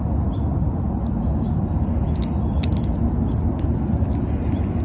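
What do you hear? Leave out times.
Steady high-pitched insect chirring over a low rumble of outdoor background noise.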